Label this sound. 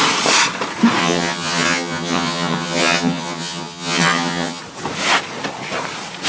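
crawling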